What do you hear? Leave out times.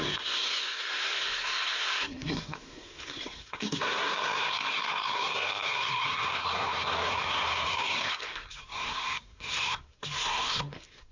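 Jigsaw sawing through a wooden board, running in stretches with short breaks.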